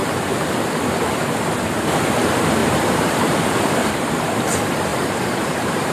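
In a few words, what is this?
water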